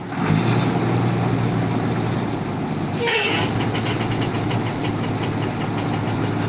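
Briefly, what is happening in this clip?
Dodge 300 truck engine running as the truck pulls up and stops.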